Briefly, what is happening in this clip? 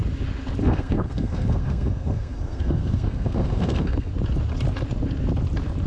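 Wind buffeting the microphone of a GoPro on a mountain bike riding fast downhill, with a steady low rumble of tyres on a dirt trail and frequent sharp clatters and knocks as the bike rattles over rocks and bumps.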